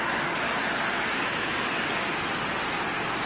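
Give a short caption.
Road traffic passing on a bridge: a steady rush of tyre and engine noise.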